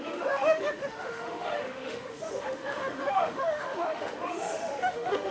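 Several voices talking over one another: indistinct chatter with no single clear speaker.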